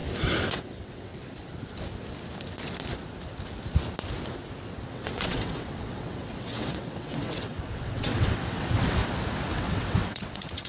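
Dry twigs and brush rustling and crackling as cut branches are handled, with scattered sharp snaps and a quick run of snaps near the end.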